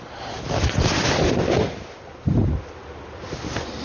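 Cotton martial-arts uniforms rustling and feet scuffing on the mat as an attacker is thrown in an aikido kokyunage, rising to a sharp peak just before two seconds in. A short low thud follows at about two and a half seconds, as the thrown man lands on the mat.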